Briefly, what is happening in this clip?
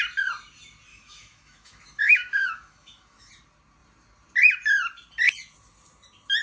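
Cockatiel calling.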